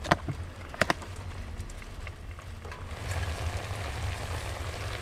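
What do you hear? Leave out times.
Chicken with sliced peppers and onion frying in a cooking pot on a tent stove.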